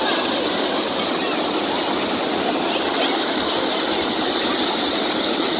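Lake water pouring over a stone overflow weir into churning white water below: a loud, steady rush.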